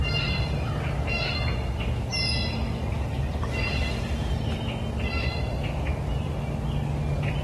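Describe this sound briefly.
Wild turkeys calling softly.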